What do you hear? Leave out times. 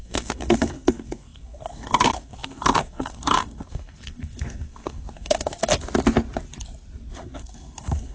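Close-miked biting and chewing of chocolate-coated Magnum Mini ice cream bars: the hard chocolate shell cracks and crunches in dense, sharp crackles.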